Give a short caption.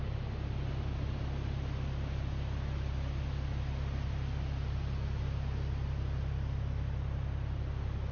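Toyota Land Cruiser HZJ73's 1HZ inline-six diesel engine running at low speed on a trail, its low drone changing pitch a few times.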